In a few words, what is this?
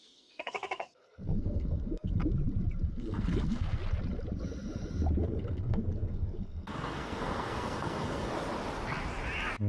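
flamingo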